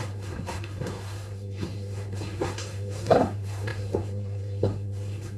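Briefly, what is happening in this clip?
Hands kneading and shaping a large ball of bread dough on a floured countertop: irregular soft slaps and thuds as the dough is pressed, folded and pushed against the counter.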